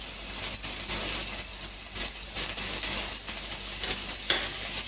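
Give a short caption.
Cherry tomatoes and garlic sizzling in oil in a steel frying pan as anchovies are dropped in. Light clicks of a fork working the anchovies out of a small glass jar.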